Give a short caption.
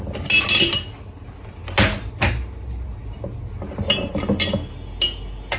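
Kitchen utensils clattering as they are lifted out of a glass jar and dropped one by one into a black metal wire utensil holder: a string of short, sharp knocks and clinks at irregular intervals, several coming in quick clusters.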